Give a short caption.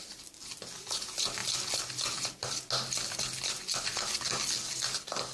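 Metal spoon stirring a thick, oily spice paste in a small plastic bowl: a quick, uneven run of clicks and scrapes as the spoon knocks and drags against the bowl.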